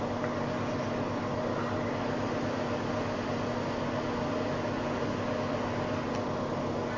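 Steady low hiss with a faint hum, unchanging throughout: room tone. The long inhale on the vape makes no sound that stands out from it.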